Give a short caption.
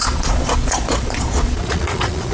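Close-miked chewing of a crunchy grilled cicada.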